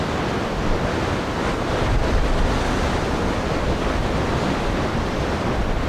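Rough sea surf breaking and churning, with gusts of wind buffeting the microphone, strongest about two seconds in.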